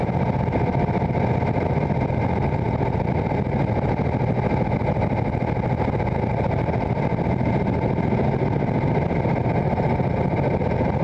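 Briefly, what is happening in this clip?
Go-kart engine idling steadily.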